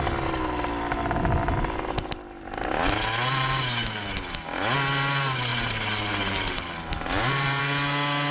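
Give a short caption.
KTM 50 SX 49cc two-stroke single-cylinder engine on a motorized bicycle, running hard at high revs under throttle, its pitch stepping up and holding.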